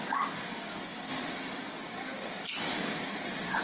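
Mostly quiet room with a few faint mouth and breath sounds from a woman who has just swallowed a bitter wellness shot: a brief squeaky sound near the start and a short sharp hiss of breath about two-thirds in.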